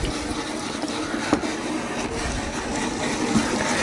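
Brass wire brush scrubbing rust off a model steam engine base submerged in a vinegar bath: steady scratchy scrubbing with liquid sloshing in the metal tray.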